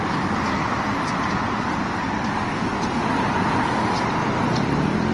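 Steady road traffic noise from cars on a wet road. Near the end a vehicle engine rises in pitch as it accelerates.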